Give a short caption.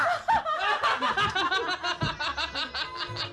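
Person laughing hard after a prank scare.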